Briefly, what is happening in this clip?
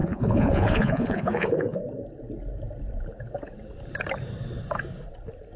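Scuba diver breathing through a regulator underwater, recorded through the camera housing.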